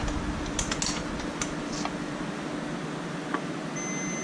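Light clicks and taps of multimeter test probes touching a circuit board, over a faint low hum. About four seconds in, a steady high beep starts: the meter's continuity beeper, sounding as the probes find a connection.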